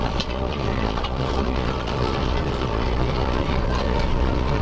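Tractor engine running steadily under load while pulling a field cultivator, heard from inside the cab, with a few rattling knocks over the steady drone.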